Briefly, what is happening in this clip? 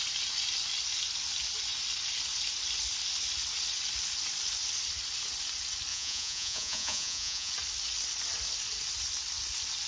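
T-bone steak frying in butter and garlic in a cast-iron skillet over high heat: a steady, loud sizzle, with a few brief knocks along the way.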